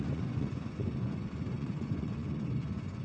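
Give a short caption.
Outdoor road ambience: a heavy, uneven low rumble of traffic.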